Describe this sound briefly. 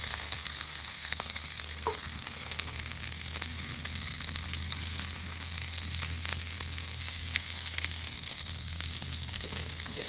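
Lamb pieces and vegetables frying in a speckled enamel pan: a steady sizzle with fine crackling as they are turned.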